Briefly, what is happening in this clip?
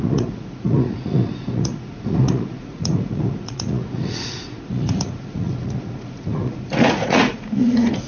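About ten sharp single clicks of a laptop's pointing device, spaced irregularly.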